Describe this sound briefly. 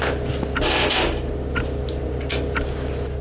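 Small handling sounds of a card game at a table: sparse soft clicks and taps over a steady low hum.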